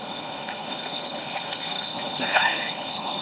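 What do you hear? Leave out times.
Metal clinks of a frying pan being set onto a small canister camp stove.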